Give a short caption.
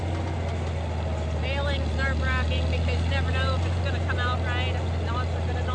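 Tractor engine running steadily under way while pulling a hay rake, a loud constant low hum.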